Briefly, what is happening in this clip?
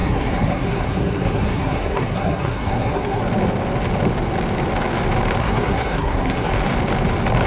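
A car driving on a wet road, heard from inside the cabin: a steady engine hum under tyre noise, with the odd raindrop tapping on the windscreen.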